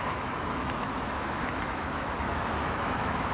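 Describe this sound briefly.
Steady traffic noise from a wide multi-lane city road: a continuous rush of passing cars with no single vehicle standing out.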